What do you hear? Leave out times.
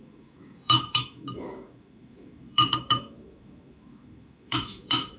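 Metal spoon clinking against a small ceramic soup bowl while scooping soup.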